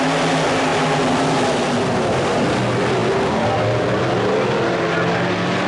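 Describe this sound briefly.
A pack of IMCA Modified dirt-track race cars running at race speed, their V8 engines making a steady, loud mix of engine notes that waver in pitch as the cars work through the turns.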